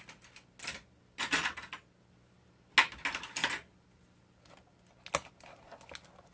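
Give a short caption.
Hands handling a plastic cassette case and its torn wrapper: scattered sharp clicks and taps, with a few brief rustles.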